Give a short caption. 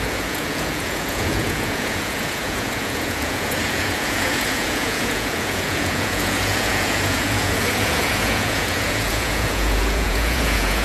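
Steady rain falling on a wet street, a constant hiss.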